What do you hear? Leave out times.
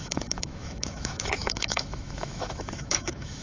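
Hand tools at work on a small single-cylinder engine: a ratchet and sockets clicking and clinking irregularly as the rocker cover bolts are loosened.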